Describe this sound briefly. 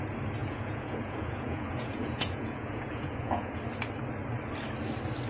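Metal tongs clicking against an aluminium pot while spinach leaves are pressed and turned in water for blanching.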